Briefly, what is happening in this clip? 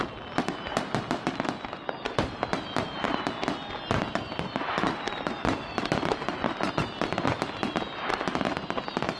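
Star mine fireworks barrage: a rapid string of sharp shell bursts with several falling whistles over them.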